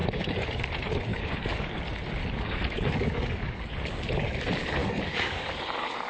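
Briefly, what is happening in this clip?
Wind buffeting a bike-mounted camera microphone while a mountain bike rides fast down a rough dirt trail, its tyres rumbling and the bike rattling over bumps.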